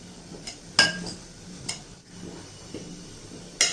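Metal spoon clinking against a stainless-steel puttu tube and a glass bowl as damp flour is scooped and spooned into the tube: two clear ringing clinks, about half a second in and near the end, with a few fainter taps between.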